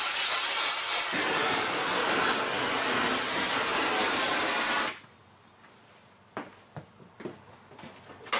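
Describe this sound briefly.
Large oxy-fuel heating torch hissing steadily as its flame heats a cast multi-groove pulley to swell it off its shaft.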